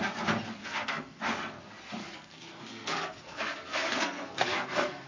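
Metal spatula scraping a rusty baking tray in quick, repeated strokes, coming in rapid bursts with a lull in the middle; the rust is being scraped off the tray.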